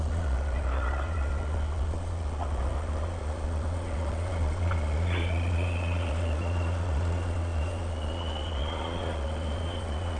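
Motorcycle running along a gravel track: a steady, heavy low rumble with a faint whine that rises in pitch about halfway through.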